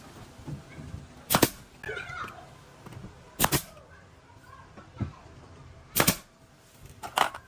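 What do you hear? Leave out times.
Pneumatic nail gun firing nails into a solid-wood wardrobe panel: five sharp shots at uneven intervals, each a crack with a short hiss of air.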